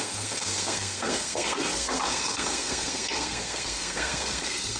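Ground lamb, vegetables and tomato paste sizzling in a stainless steel stockpot over a hot gas burner while a spatula stirs and scrapes through them, cooking out the paste's acidity. One sharper knock about three seconds in.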